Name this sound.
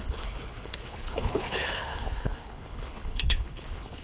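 fish splash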